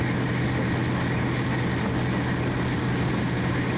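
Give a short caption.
Vehicle cabin sound while driving on a wet road: a steady engine drone under continuous tyre and road noise.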